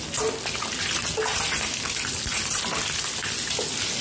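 Hot refined oil sizzling and crackling in a non-stick pan around pieces of boiled egg white, with a wooden spatula stirring and scraping in the pan and a few sharp clicks.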